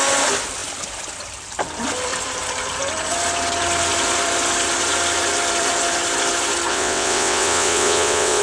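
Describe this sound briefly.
Electric jet-drive motors of a DIY jet surfboard running under throttle in a test tank, pumping a churning jet of water. A steady motor whine steps up and down in pitch with the throttle over the rush of water.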